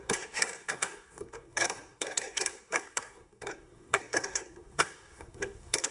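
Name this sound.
wrench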